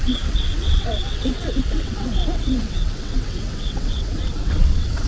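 Crickets chirping in a steady high-pitched pulse of about four chirps a second, over a low outdoor rumble.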